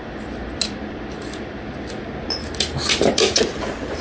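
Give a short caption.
A pug and a kitten play-fighting on a hardwood floor: scattered sharp clicks and scuffles of paws and claws.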